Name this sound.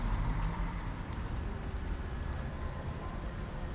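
vehicle engine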